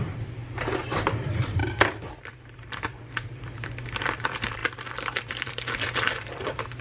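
A clear plastic zip-top bag crinkling and an aluminium foil tray rustling as they are handled, with many light clicks and taps; the crinkling is densest in the second half. A steady low hum runs underneath.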